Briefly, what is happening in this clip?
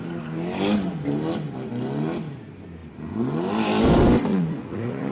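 Drift car's engine held at high revs while it spins donuts.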